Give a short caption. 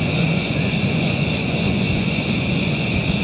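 Steady chorus of night insects, several high pulsing trills layered together, over a steady low hum.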